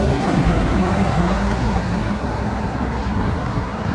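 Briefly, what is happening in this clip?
Road traffic going by: a steady wash of passing vehicles.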